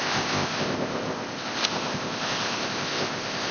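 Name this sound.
wind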